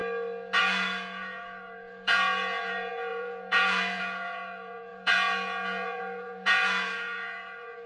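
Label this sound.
church bell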